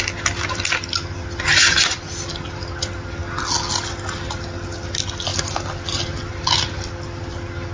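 Crunchy bites into deep-fried corn dogs with potato-cube and cornflake coatings, then chewing close to the microphone. The sharpest crunches come about two seconds in.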